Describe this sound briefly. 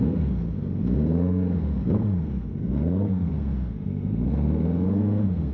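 2016 Suzuki Hayabusa's inline-four engine pulling up through the revs.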